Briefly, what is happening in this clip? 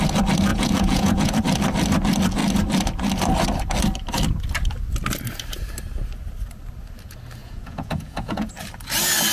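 Cordless drill drilling a screw hole through a plastic speaker mounting adapter in a car door.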